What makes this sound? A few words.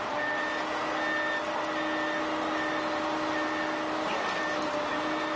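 reversing alarm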